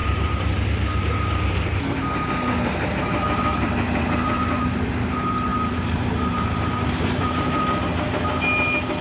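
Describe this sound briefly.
Heavy diesel engine of a motor grader running steadily on a construction site.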